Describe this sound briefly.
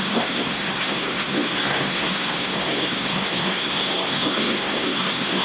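Steady, high-pitched drone of insects calling in the woodland, unbroken throughout.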